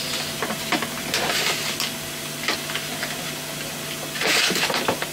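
Light clicks and taps from a small lipstick holder being handled and turned over in the hands. A few are spread out, and a closer cluster comes near the end.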